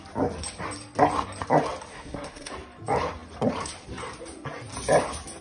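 A dog barking repeatedly: short, loud barks, several of them in pairs about half a second apart.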